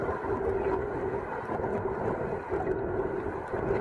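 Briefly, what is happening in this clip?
Muffled underwater sound picked up by a submerged camera.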